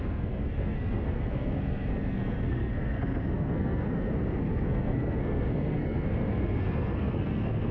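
Heavy wind noise on the microphone of a moving Aprilia Tuareg 660 adventure motorcycle, over the low drone of its parallel-twin engine. A faint whine rises slowly in pitch through the second half.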